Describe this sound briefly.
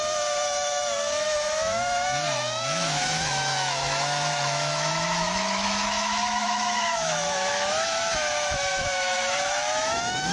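The motors of an FPV racing drone whine, their pitch wavering up and down with the throttle as it flies, heard from the camera on board. Under the whine are drift cars.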